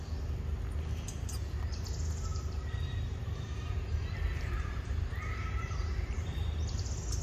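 Young macaque biting and chewing a ripe mango close to the microphone, with a few sharp wet clicks. Birds chirp faintly in the background over a steady low rumble.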